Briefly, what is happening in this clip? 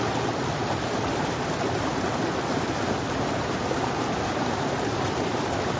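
Fast-flowing forest stream rushing and splashing down a small cascade over mossy boulders, a steady full rush of white water.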